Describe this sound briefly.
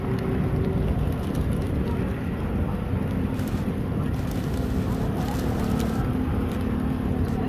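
Street ambience by a busy square.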